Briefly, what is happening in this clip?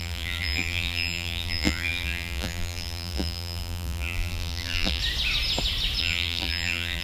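A hoe chopping into grassy soil.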